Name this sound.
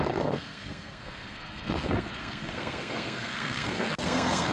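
dirt bike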